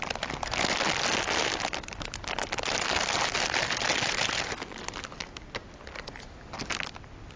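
Crinkling and rustling of packaging as bread is handled, in uneven bursts for about four seconds. A couple of short crackles follow as slices are laid on a small round wire grill net.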